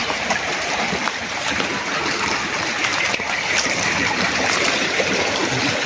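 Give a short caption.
Shallow stream rushing and splashing over rocks, a steady wash of running water.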